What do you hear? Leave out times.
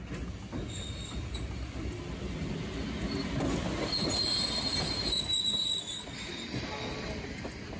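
Electric locomotive E34 hauling old steel passenger coaches rolls past close by.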